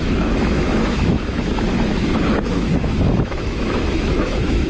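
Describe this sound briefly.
Mountain bike descending a dirt trail at speed: wind buffeting the microphone over a steady low rumble of knobby tyres and the rattling bike.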